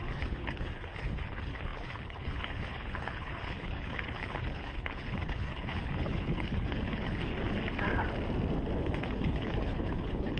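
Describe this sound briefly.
Wind buffeting a bike rider's GoPro microphone, mixed with mountain bike tyres rolling over a tarmac and dirt track. The noise is steady, with faint small clicks and knocks from the bike over the bumps.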